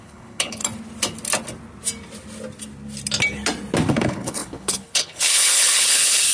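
Scattered metal clicks and clatter as a socket and ratchet are worked onto the 18 mm upper ball-joint nut of the truck's front suspension. About five and a half seconds in, a cordless power ratchet runs loud and steady for about a second and a half, spinning the nut off.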